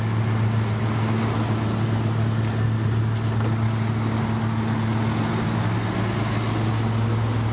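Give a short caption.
Heavy diesel engines of a road paver and the dump truck feeding it gravel, running at a steady speed in a constant low drone. A few scattered clicks and rattles come through it.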